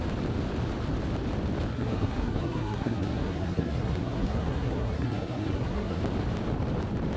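Steady road and wind noise of a car driving at speed: an even low rumble with a hiss over it, unchanging throughout.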